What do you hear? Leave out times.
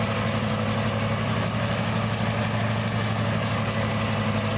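B-24 Liberator's Pratt & Whitney R-1830 Twin Wasp radial engine running steadily on a test stand, propeller turning.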